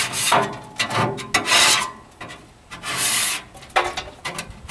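Small hand scraper's blade scraping burnt-on grease and gunk off a pellet grill's metal heat shield in a series of short, uneven strokes.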